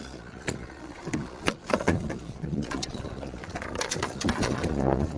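Wind buffeting the microphone and choppy water lapping against a floating fishing raft, with scattered sharp clicks and knocks, growing louder in the second half.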